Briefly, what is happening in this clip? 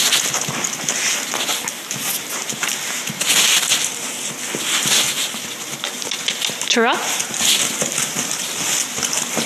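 A horse trotting on a lunge line, its hooves falling on sand arena footing, with a few sharper knocks scattered through.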